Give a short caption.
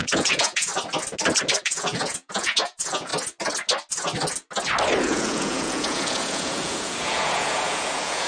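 Garbled, alien-like vocal fragments made from a looped voice sample run through the Polyverse Comet reverb plugin, its reverb size, decay and pre-delay modulated in rhythm by an envelope follower driven by a drum groove, so the sound stutters and warbles in rapid chops.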